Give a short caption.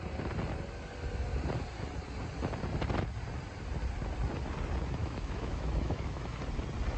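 E85-tuned 2014 GMC Sierra pickup's engine at full throttle, heard from inside the cab.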